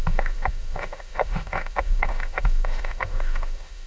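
Irregular small clicks and taps of a replacement fuel quantity valve and its bolts being handled and fitted by hand against a diesel engine block, several strokes a second, over a steady low rumble.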